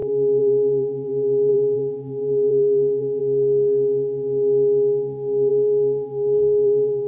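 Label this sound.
meditation tone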